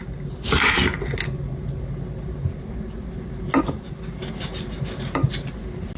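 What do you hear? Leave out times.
Kitchen prep on a wooden cutting board: scattered sharp knocks and taps of a chef's knife and a plate on the board.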